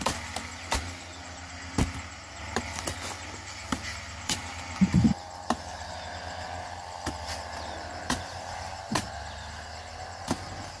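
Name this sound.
chopping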